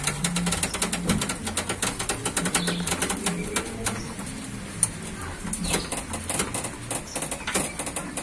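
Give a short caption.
Multi-stage scissor jack being cranked up under the weight of a vehicle.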